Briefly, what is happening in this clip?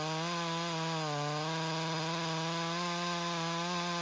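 Echo 2511T top-handle chainsaw's small two-stroke engine at full throttle cutting through a black walnut log.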